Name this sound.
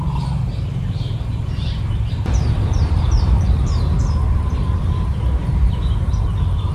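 birds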